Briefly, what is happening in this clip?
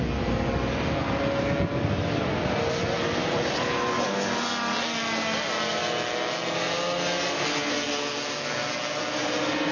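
Several racing scooters' two-stroke engines (Vespa and Lambretta) running hard and passing one after another. Their overlapping engine notes rise and fall in pitch throughout.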